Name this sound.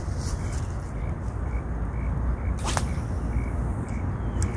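fishing rod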